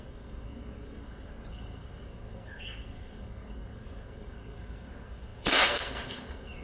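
Single shot from a Hatsan Factor RC .22 PCP air rifle: one sharp report about five and a half seconds in that rings out briefly. A few quick clicks follow near the end.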